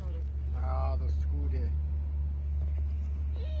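Steady low rumble throughout, with short voices over it: a brief high-pitched vocal sound about a second in, and a falling spoken phrase at the very end.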